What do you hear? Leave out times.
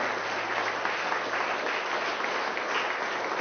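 A small group of people applauding steadily, sustained hand-clapping after a closing prayer.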